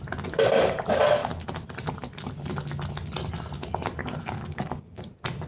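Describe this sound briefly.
Thick pav bhaji bubbling in a non-stick pan, with irregular popping and spluttering clicks.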